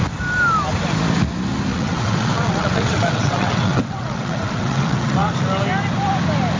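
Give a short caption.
Outdoor background of indistinct voices over a steady motor hum.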